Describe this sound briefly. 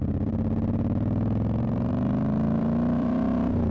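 Triumph Scrambler 1200 XC's 1200 cc parallel-twin engine, heard from the rider's seat.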